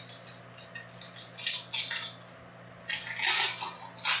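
Foil trading-card pack wrapper crinkling and crackling as it is torn open by hand, in irregular bursts that grow denser and louder after about three seconds.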